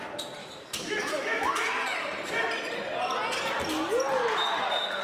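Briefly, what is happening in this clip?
Indoor handball play: the ball bouncing on the court floor with sharp knocks, shoes squeaking in short rising and falling squeals, and players shouting, all echoing in a large sports hall.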